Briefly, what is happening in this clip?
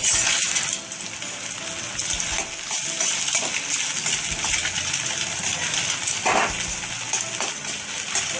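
Eggs sizzling in hot oil in a steel kadai while a metal spatula scrapes and clinks against the pan, breaking them up into scrambled pieces. The sizzling hiss is steady and full of sharp scraping clicks.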